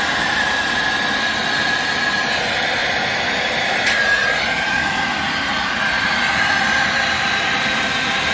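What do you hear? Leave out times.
Handheld MAP-Pro gas torch burning with a steady hiss and a thin, steady high whistle, its flame heating copper pipe fittings for sweat soldering.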